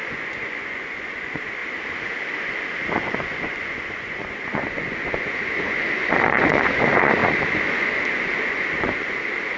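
Hurricane wind and rain: a steady rushing hiss that swells in gusts, the strongest about six and a half seconds in. A faint steady high tone runs underneath.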